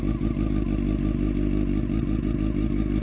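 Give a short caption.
Honda CBR sport bike engine running close up through an aftermarket slip-on muffler, idling steadily just after starting.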